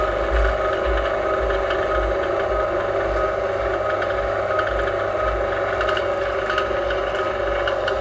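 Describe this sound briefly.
VEVOR electric wire stripping machine's motor running with a steady hum.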